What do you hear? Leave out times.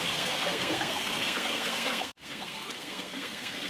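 Steady hissing of sauce sizzling in a wok.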